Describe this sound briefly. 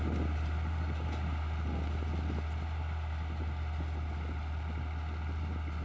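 Ford 7810 III tractor's 6.6-litre six-cylinder diesel engine running under load while pulling a disc harrow.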